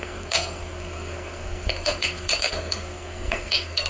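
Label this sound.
spoon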